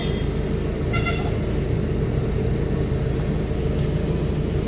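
Steady low rumble of a moving car's engine and tyres, heard from inside the cabin, with one short vehicle horn toot about a second in.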